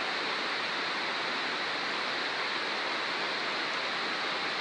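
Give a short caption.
Torrential rain and floodwater rushing along a street in a steady, unbroken wash of water noise.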